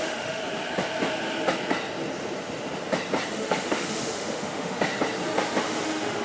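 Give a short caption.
JR E233-0 series electric commuter train pulling away from the platform. Its inverter-driven traction motors whine, rising in pitch as it accelerates, and wheel clacks over the rail joints come louder and quicker.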